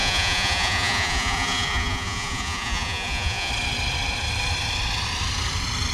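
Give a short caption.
Scale MD 520 radio-controlled helicopter flying, its rotor and motor mixed with the turbine whine of an Aerosound scale-sound module. The tones sweep up and down as it moves.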